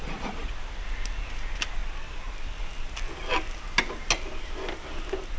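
Steel skewers clinking and knocking against the metal charcoal grill as quail skewers are turned, a handful of sharp clinks, the loudest about three to four seconds in, over a steady low rumble.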